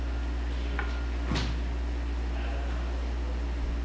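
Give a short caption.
Steady low electrical mains hum with a few faint clicks and rustles over it.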